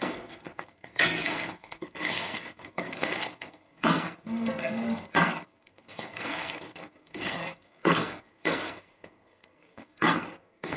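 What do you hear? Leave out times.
A metal ladle working roasted eggplant into a thick pea-and-tomato masala in a cooking pan.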